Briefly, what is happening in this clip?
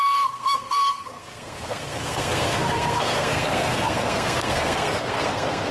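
A long rake of empty narrow-gauge sugar-cane wagons rolling past, a steady clattering rumble with irregular clicks of the wheels over the rail joints.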